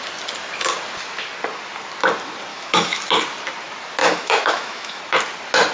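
Metal spoon stirring thick gram-flour batter in a glass bowl as water is worked in: about ten short clicks, spaced irregularly.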